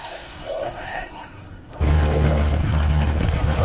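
Voices of onlookers, then about halfway through a sudden jump to a loud, steady low rumble: a Ford Super Duty pickup's engine running under throttle as the truck, stuck deep in a pond, creeps forward.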